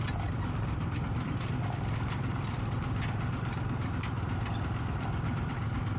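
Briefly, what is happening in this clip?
Kubota RT-120 Plus single-cylinder diesel engine of a two-wheel tractor running steadily while towing a loaded rice trailer, with scattered clicks and rattles from the trailer on the dirt road.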